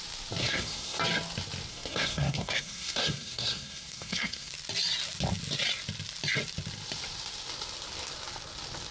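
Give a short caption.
Rice frying in a steel wok with a steady sizzle, while a metal spatula stirs and scrapes through it, clinking against the pan many times.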